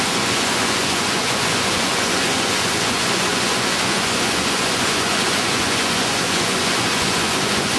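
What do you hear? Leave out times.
Heavy white water of a large waterfall and its rapids, rushing steadily, with wind buffeting the microphone.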